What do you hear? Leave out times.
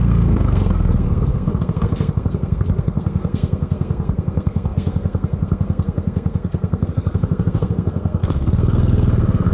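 Yamaha SR400's single-cylinder four-stroke engine running through a Goods Tapered Corn slip-on muffler while riding.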